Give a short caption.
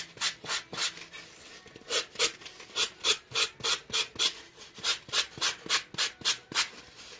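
Folded sandpaper rubbed back and forth by hand over a pink ball-jointed-doll leg core.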